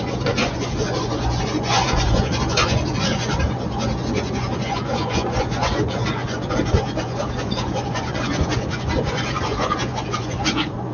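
Brush bristles scratching and dabbing oil paint onto a canvas in a quick run of short strokes that stop shortly before the end, with one brief rasp near the end, over a steady low hum.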